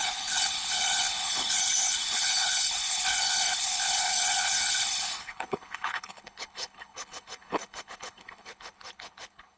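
A small rotary tool runs with a steady whine while its sanding drum rubs a wooden hub in short passes, stopping about five and a half seconds in. A single knock follows, then a hand sanding stick rubs back and forth over the edge of a wooden wheel, about four quick strokes a second.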